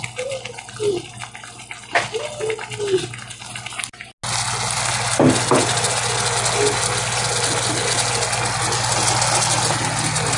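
Chicken breasts cooking in a frying pan of liquid: a steady sizzling hiss that starts abruptly about four and a half seconds in and cuts off suddenly near the end, with two sharp knocks just after it starts.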